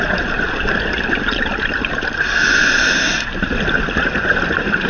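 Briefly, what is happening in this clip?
Underwater audio of a scuba diver breathing through a regulator.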